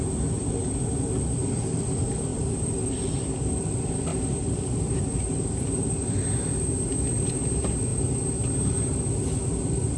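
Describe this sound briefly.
Boeing 717's tail-mounted Rolls-Royce BR715 turbofan running steadily at idle, heard from inside the cabin right beside the nacelle: a low drone with a thin, steady high whine over it.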